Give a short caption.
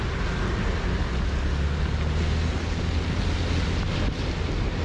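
Wind rushing over an action camera's microphone, with its wind reduction switched off, while riding. Beneath it runs steady road and vehicle noise with a low hum that shifts in pitch.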